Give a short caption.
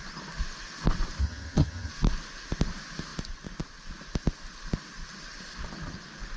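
A river's steady rush.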